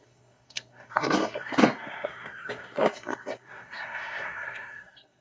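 Rooster crowing, one long drawn-out call in the second half, mixed with close-up slurping and chewing of noodles and rice eaten by hand.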